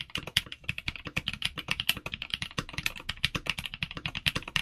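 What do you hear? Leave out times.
Fast, continuous typing on an MKC75 mechanical keyboard built top-mount with case foam and PCB sheet foam, fitted with Kailh Cream linear switches and DS-profile ABS keycaps.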